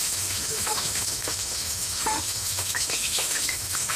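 Hot mustard oil sizzling in a kadai after frying rohu fish pieces, with a few light clinks and scrapes of a metal spatula against the pan as the pieces are lifted out.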